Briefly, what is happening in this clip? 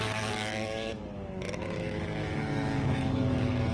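Motorcycles riding one after another through a tight hairpin. Each engine note drops as the bike rolls into the bend and climbs as it accelerates out.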